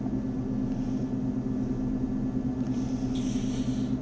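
Steady low hum of background machine or room noise, made of several even low tones, with a faint hiss near the end.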